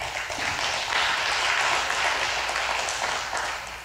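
Congregation applauding faintly, swelling about a second in and dying away near the end.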